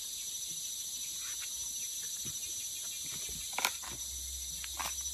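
Steady high-pitched insect drone, with a couple of short clicks about four and five seconds in.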